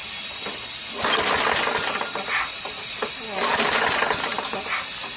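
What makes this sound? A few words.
lawn mower engine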